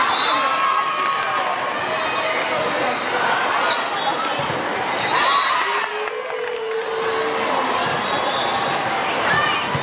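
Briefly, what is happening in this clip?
Volleyballs being hit and bouncing on a hard court again and again, over a steady din of crowd voices and players' calls, echoing in a large hall.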